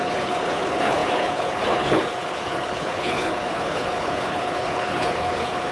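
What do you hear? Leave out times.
Westinghouse R68 subway car running at speed, heard from inside the car: a steady rumble with a high tone held at one pitch, and a couple of clacks from the wheels.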